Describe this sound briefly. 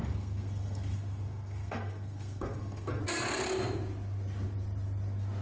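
Rim-straightening machine humming steadily as it turns a bent 14-inch steel car wheel against its roller.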